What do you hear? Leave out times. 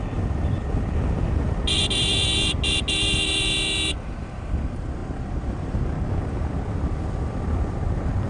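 Steady wind and engine rumble of a Yamaha R15 motorcycle on the move, heard from the rider's helmet.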